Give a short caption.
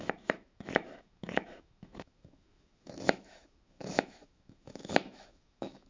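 Kitchen knife dicing an onion on a plastic cutting board.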